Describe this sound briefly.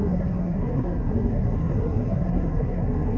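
A ship's engine running steadily, a loud constant low drone that holds the same pitch.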